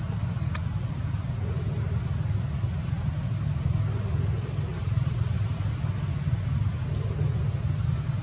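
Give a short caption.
Steady high-pitched insect chirring, crickets or similar, held on one unbroken tone over a low steady rumble.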